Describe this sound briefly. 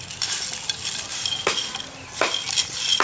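Kitchen handling sounds in three parts: a knife cutting raw goat meat on a wooden board.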